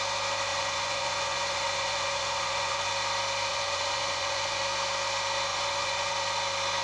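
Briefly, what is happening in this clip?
Bench polishing motor running steadily, its spinning polishing wheel working a silver pendant held against it, with a steady motor whine over the rushing of the wheel.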